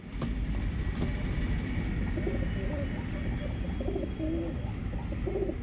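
Pigeons cooing: a low, warbling coo repeated several times from about one and a half seconds in, over a steady low rumble.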